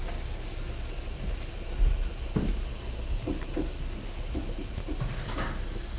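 Barbecue-sauced steaks and chicken sizzling on a gas grill's grates, a steady hiss with a few light taps and clicks from the basting brush and tongs.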